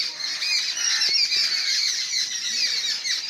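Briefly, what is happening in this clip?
A flock of crows mobbing a perched owl, squawking and cawing harshly and without pause in a dense, chattering din.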